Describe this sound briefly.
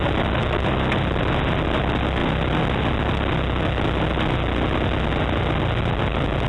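Kawasaki Brute Force 750 ATV's V-twin engine with a Muzzy aftermarket exhaust, running loudly under way on a rough trail, its pitch rising and falling with the throttle.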